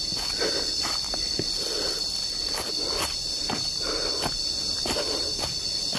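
A steady high-pitched insect chorus, with uneven footsteps on dry leaf litter and rocks as a hiker walks down a forest trail.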